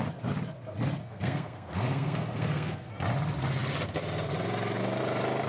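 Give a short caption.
Pickup truck engine revving hard and dropping off again and again as the truck is driven over a dirt obstacle course.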